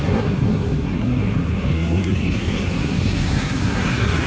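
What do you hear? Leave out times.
Aircraft passing overhead above the cloud, a steady low engine rumble.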